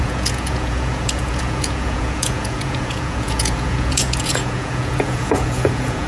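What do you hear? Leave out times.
Small metal clicks and clinks of a steel treble hook, split ring and fishing pliers being worked together on a bladed spinner lure, with a few sharper taps.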